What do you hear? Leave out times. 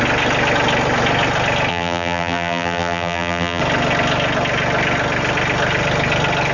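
Diesel engine of a Mahindra compact tractor idling steadily.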